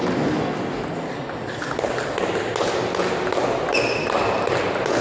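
A table tennis ball bouncing repeatedly: about nine light, sharp clicks at an even pace, roughly two or three a second, starting about two seconds in. Short high squeaks, like shoes on a sports-hall floor, come between them.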